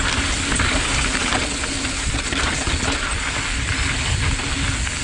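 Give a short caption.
Wind buffeting an action camera's microphone on a mountain bike going down a dirt trail, with knobby tyres rolling and crunching over packed dirt. A steady low hum sits under it.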